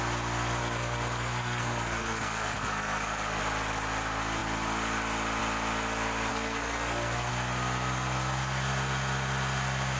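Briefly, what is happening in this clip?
Suzuki Shogun 125's single-cylinder four-stroke engine idling steadily, its speed drifting gently up and down a few times. It is running normally while it warms up.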